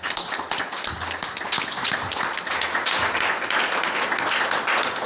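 Audience and panelists applauding: many people clapping at once, thinning out near the end.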